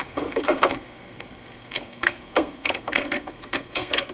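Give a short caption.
Irregular light clicks and taps of parts and cables being handled on a workbench.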